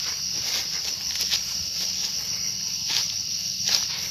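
Steady high-pitched chorus of insects, with occasional soft footsteps through grass.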